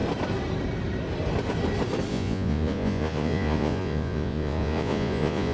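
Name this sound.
freight train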